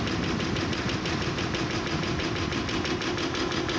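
320-tonne demolition excavator working its attachment down in a concrete pit: a rapid, even clatter of impacts, several a second, over the steady drone of its Cat diesel engine.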